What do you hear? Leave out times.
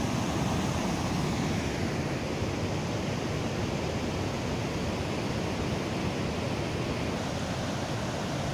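Snowmelt-fed mountain river rushing over rocks and white-water cascades, a steady, even noise of running water.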